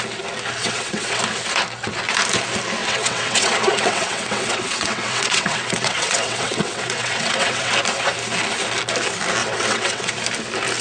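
Inflated latex 260 modelling balloon squeaking and rubbing under the hands as it is twisted into small bubbles and pinch twists, with irregular sharp squeaks.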